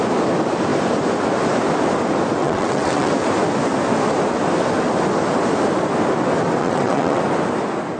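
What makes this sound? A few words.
ocean waves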